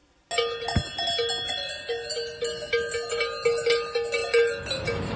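Several cowbells clanking and ringing irregularly on grazing cows, starting about half a second in. A steady rushing noise comes in near the end.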